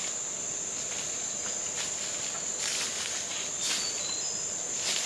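A steady high-pitched insect drone, with footsteps crunching through dry leaf and bamboo litter, a few scattered steps.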